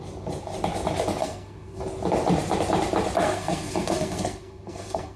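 A spoon stirring pancake batter in a plastic measuring jug: quick, dense clicks and scrapes against the jug, in two spells with a short pause between and a few strokes near the end.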